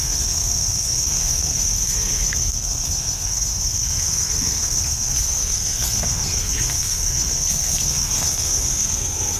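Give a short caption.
Steady insect chorus: one shrill, unbroken high buzz, with a low rumble underneath.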